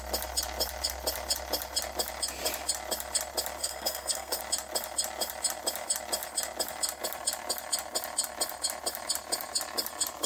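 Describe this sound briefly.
Hand-built scale-model Corliss engine running slowly, its valve gear and moving parts making a steady, even ticking rhythm.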